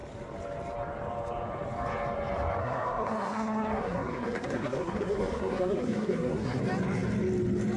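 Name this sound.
boat engine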